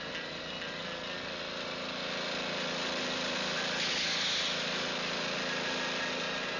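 A small engine running steadily, with a brief noisy rush about four seconds in.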